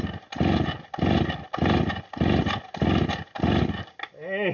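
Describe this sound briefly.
Vintage Stihl 045 AV two-stroke chainsaw being pull-started: seven quick pulls of the starter cord crank the engine in a run of rasping strokes, and it does not keep running.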